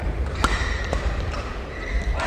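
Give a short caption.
Echoing sports-hall sound.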